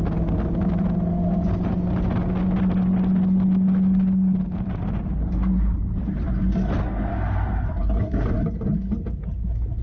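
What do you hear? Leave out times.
Mazda Miata's four-cylinder engine pulling hard on track.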